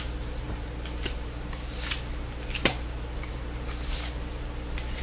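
Tarot cards being handled and laid onto a wooden table: soft rustles of card stock about every two seconds and one sharp tap a little before the middle, over a steady low electrical hum.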